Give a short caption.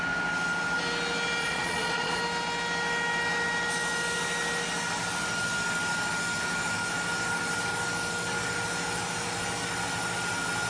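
AKM1325 CNC wood router's spindle milling a wooden board, a steady high whine over the noise of the cut.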